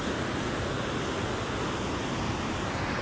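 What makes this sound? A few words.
waterfall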